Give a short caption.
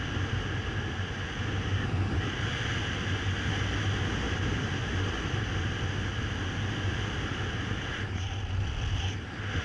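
Steady rush of air buffeting the microphone of a camera worn by a ski-equipped paraglider pilot in flight.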